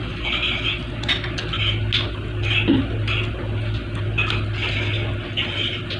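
A person chewing food with open, wet mouth sounds close to the microphone, in a steady rhythm about once or twice a second, with a few sharp clicks, the loudest a little past the middle. A steady low hum runs underneath.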